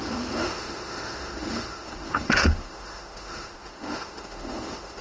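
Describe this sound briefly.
Enduro motorcycle engine revving up and down as it is ridden over a dirt trail, heard from a camera mounted on the bike.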